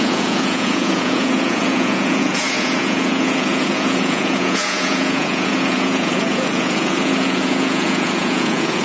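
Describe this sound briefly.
Flexible screw conveyor running: a steady, loud motor hum with a low drone.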